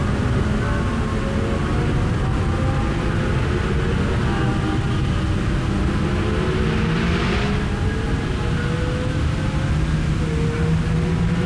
Jacksons Ln, Scarborough, UK - Gold Cup 2020 ...
Gold Cup 2020 ... 2 & 4 strokes qualifying ... Memorial Out ... dpa 4060s to Zoom H5 ...